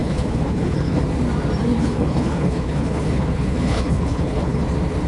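1999 MAN NG 262 articulated bus's diesel engine running steadily, heard from inside the bus as a low, even drone.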